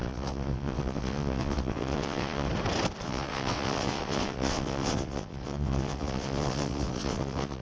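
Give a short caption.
Storm-force wind buffeting the microphone: a loud, continuous rush that swells and eases a little, with brief lulls. Heavy surf breaking on the rocky shore lies beneath it.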